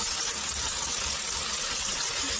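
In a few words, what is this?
frying food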